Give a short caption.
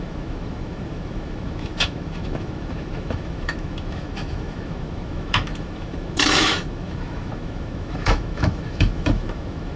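Scattered small clicks and taps of a tool and small metal parts against the aluminium case and internals of a 2012 Mac Mini being taken apart, about eight in all.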